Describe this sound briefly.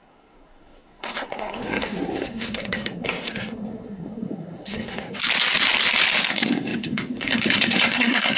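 A few scattered knocks and clicks.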